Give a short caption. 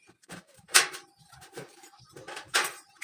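Light-steel frame profiles being handled: scattered metal knocks and clatter with some scraping.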